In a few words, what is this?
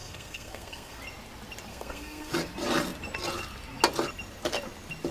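stirring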